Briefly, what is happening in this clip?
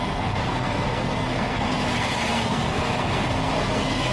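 Heavy truck engine running steadily with a strong steady hum.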